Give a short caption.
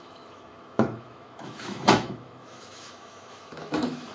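Plastic detergent dispenser drawers of front-loading washing machines being pulled open and handled.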